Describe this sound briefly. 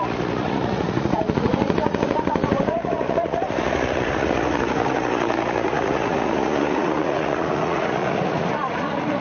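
Bell AH-1S Cobra helicopter flying a display overhead.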